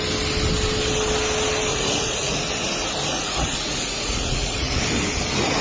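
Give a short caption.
A jet of water spraying hard onto a car's side body, wheel and footboard, a steady hissing splash.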